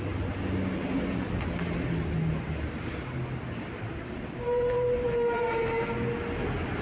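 A steady low rumble of a passing train, with a train horn sounding once as a steady tone for about a second and a half, about four and a half seconds in.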